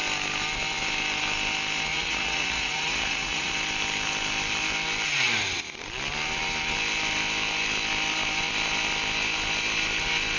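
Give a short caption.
Tanaka 26cc two-stroke brush cutter engine revved from idle to full throttle and held there.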